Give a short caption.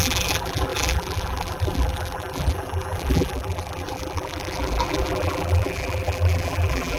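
Belarus 510 tractor's four-cylinder diesel engine running steadily as it gets under way with a mounted potato planter.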